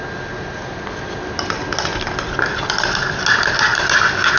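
A stirring rod clinking and scraping against a glass beaker as activated charcoal is stirred into a dye solution: a fast, uneven run of light clinks with a glassy ring, starting about one and a half seconds in.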